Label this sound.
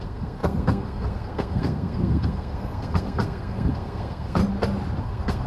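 miniature train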